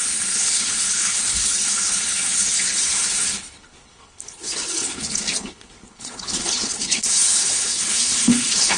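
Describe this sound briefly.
Kitchen tap running into a stainless steel sink while julienned daikon is rinsed in a bowl, a steady splashing hiss.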